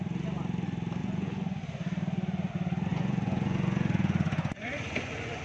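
A motor vehicle engine running steadily close by, with a fast even pulse, until it breaks off about four and a half seconds in; after that, voices over a quieter engine.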